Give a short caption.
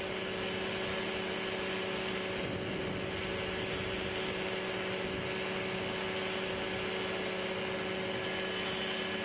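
Powered parachute's engine and propeller running steadily in flight, with wind noise over the helmet-mounted microphone.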